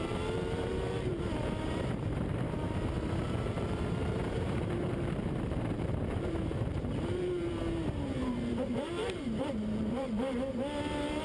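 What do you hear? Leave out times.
Kawasaki ZX-12R inline-four motorcycle engine in a Fiat 500 race car, revving hard under load.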